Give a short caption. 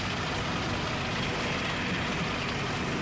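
A train hauled by a pair of Class 50 diesel locomotives with English Electric 16-cylinder engines passes.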